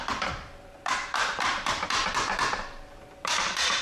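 Wiring harness sheathing and its plastic clips being pushed down onto the cylinder-head bolts of a Jeep 4.0L straight-six: three quick runs of sharp clicks and taps.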